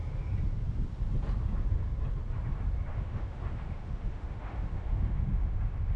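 Wind buffeting the camera microphone in a steady low rumble.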